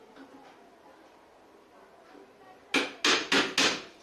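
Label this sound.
hammer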